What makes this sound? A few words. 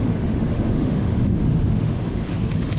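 thunder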